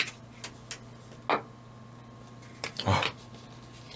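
Light clicks and taps of tableware and food packaging being handled, with one sharp click about one and a half seconds in and a short rustle about three seconds in.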